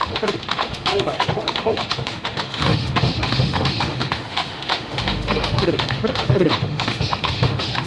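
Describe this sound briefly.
Hooves of a pair of Bucovina draft horses clip-clopping on a paved road as they pull a cart, with voices in the background.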